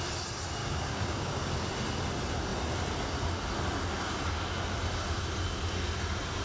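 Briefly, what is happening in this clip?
The four Rolls-Royce Conway turbofans of a Handley Page Victor, running at taxi power. A loud whine sweeps down and back up in pitch as the aircraft passes.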